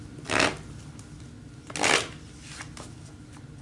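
A tarot deck being shuffled in the hands: two short rustling shuffles about a second and a half apart, the first about half a second in.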